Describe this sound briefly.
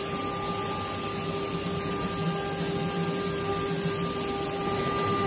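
CNC router spindle carving MDF: a steady machine whine over the hiss of the bit cutting the board.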